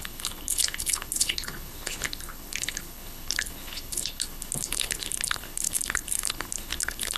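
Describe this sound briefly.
Close-miked wet mouth sounds for ASMR spit painting.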